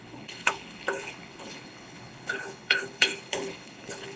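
A spatula scraping and knocking against a metal kadai as duck meat and potatoes are stirred in hot oil. There are about seven sharp strokes, each ringing briefly, over a faint sizzle.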